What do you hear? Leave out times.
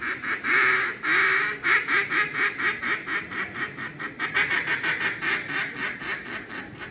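Hand-blown mallard duck call, sounding runs of quick quacks. Each run opens loud and grows softer note by note, the loud-to-soft pattern of a hail call meant to reach and draw in distant ducks.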